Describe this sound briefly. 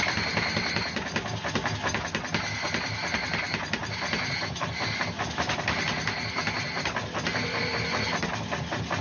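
A 50 kg mechanical power hammer running, its ram striking hot axe-head steel on the anvil in rapid, steady blows.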